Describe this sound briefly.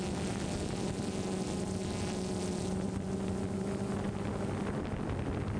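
DJI Phantom 2 Vision+ quadcopter's propellers and brushless motors giving a steady buzzing hum in flight, its pitch drifting slightly as the motors adjust speed, over a hiss of wind.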